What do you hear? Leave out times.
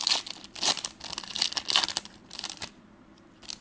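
Foil wrapper of a Pokémon card booster pack being torn open and pulled back off the cards.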